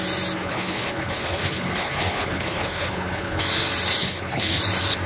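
Aerosol spray can of flat black paint hissing in short bursts, about seven squirts each around half a second long, as paint is sprayed into the truck's wheel well. A faint steady low hum runs underneath.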